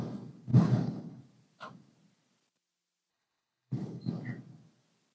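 A person sighing and breathing out in a few short breathy bursts, with dead silence between them.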